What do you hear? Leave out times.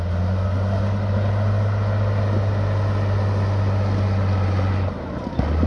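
Heavy diesel engines of earthmoving machinery running under load: a deep, steady drone that dips briefly several times.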